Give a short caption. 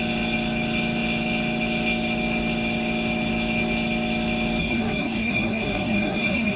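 Electric pump running with a steady hum, pulling vacuum on a Büchner funnel and filter flask to draw gold solution through the filter.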